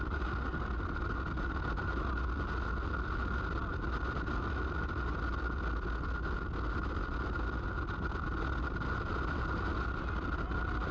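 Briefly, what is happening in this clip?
Vehicle on the move at a steady speed, its engine running evenly with a constant low rumble and a steady whine.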